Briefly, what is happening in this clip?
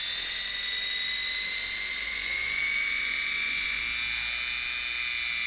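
R/C helicopter's motor and rotor heard close up from on board.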